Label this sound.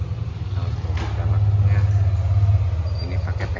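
engine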